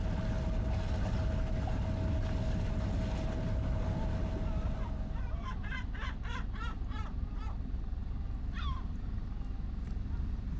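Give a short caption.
Wind and water noise aboard a sailing yacht.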